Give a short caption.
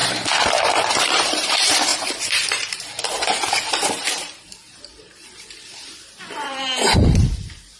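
Clear plastic packaging crinkling and rustling as a phone holder is taken out and handled, with light clicks and knocks from a cardboard box.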